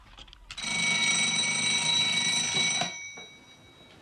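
Bedside alarm clock ringing its bell loudly for about two seconds, then cut off, the bell tones dying away over about a second.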